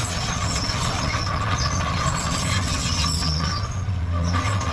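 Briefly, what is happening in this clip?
Heavy diesel earthmoving machinery working: a bulldozer and dump truck engines running under load, their note shifting a few times, with a steady high whine and metallic rattle over them.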